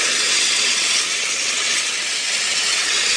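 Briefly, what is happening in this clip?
Custom-built toilet flushing a sheet of tissue.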